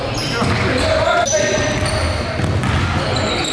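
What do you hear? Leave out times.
Live basketball game sound in a gymnasium: the ball bouncing on the hardwood court and players calling out, all echoing in the hall.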